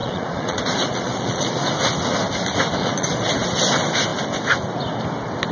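Snow crunching and scuffing under a dog as it paws about and flops down into it, an uneven rustle with a few small clicks near the end.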